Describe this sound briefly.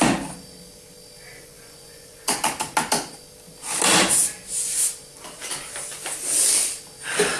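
Several irregular clunks and rattles.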